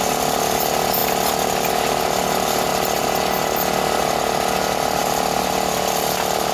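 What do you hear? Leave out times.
Engine-driven hydraulic power unit for rescue tools running steadily, a fast mechanical chatter under an even-pitched hum.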